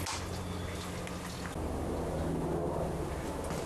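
A single sharp knock about a quarter second in, over a steady low hum, with faint muffled sounds later on.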